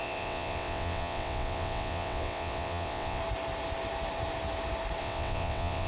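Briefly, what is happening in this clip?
Anvision 12 V brushless DC cooling fan on a MakeSkyBlue MPPT solar charge controller running steadily, a constant airy hiss with a steady whine, over an uneven low rumble.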